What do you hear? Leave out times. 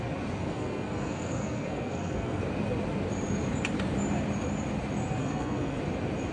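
Steady dining-hall background noise: a constant rumbling hum with a murmur of voices, broken by a few sharp clinks of metal serving utensils.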